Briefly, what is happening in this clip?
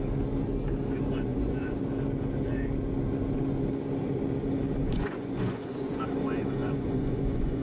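Engine of an off-road vehicle running at a steady drone, heard from inside the cab while driving a rough dirt track.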